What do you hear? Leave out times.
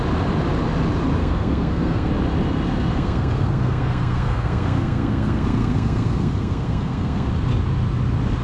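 Small single-cylinder four-stroke engine of an AKT NKD 125 motorcycle running under way, its note rising and falling several times, over steady wind and road noise on the microphone.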